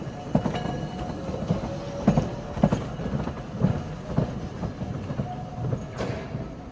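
Kagoshima City tram car moving away over rail joints and switch points: its wheels clunk in an irregular series of sharp knocks, with a thin steady squeal underneath that fades through the second half.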